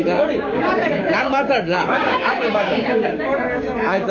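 Speech: people talking, with several voices overlapping, in a large room.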